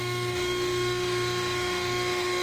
Soundscapes > Other
cardboard baler at work running on a small load, I wish I had of recorded it when I was full of stuff, but maybe next time